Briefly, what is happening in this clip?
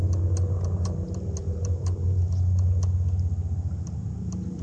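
Small rapid metallic ticking, like a fishing reel being cranked as line is retrieved, over a steady low hum.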